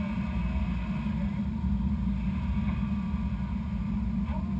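Steady low engine rumble that holds the same pitch throughout.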